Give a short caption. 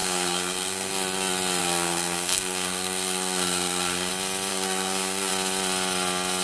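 Pulse MIG welding arc on aluminum pipe from an HTP Pro Pulse 300.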